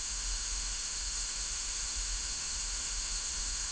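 Steady high-pitched hiss with a low hum underneath and no distinct events: the recording's own background noise.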